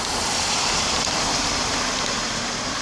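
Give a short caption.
Street traffic noise: a car goes by.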